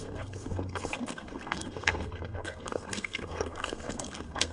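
Close-miked chewing of a mouthful of pasta shells in cheese sauce: a dense run of wet clicks and smacks.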